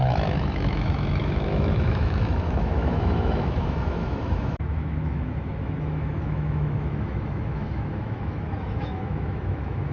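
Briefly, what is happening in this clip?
Cincinnati Bell Connector electric streetcar passing through an intersection.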